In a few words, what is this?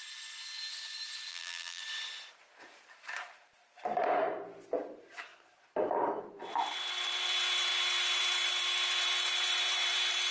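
table saw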